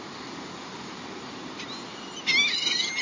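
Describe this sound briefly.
Gulls calling in short, arched cries, a few at a time.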